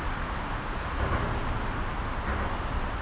Bonn, Alemania - The Bridge
Recorded under the edge between concrete and metal parts of the brigde.